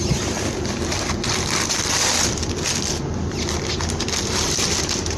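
Rustling and crinkling of crib parts and packaging being handled during assembly, with small clicks throughout and a louder rustle about two seconds in, over a steady low hum.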